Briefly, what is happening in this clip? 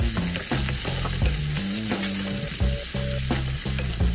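Diced potatoes frying in hot oil in a pan, sizzling steadily, with a spatula scraping and stirring them.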